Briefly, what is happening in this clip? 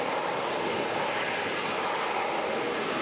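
Harrier jump jet hovering, its Rolls-Royce Pegasus turbofan giving a loud, steady jet noise that holds without letting up.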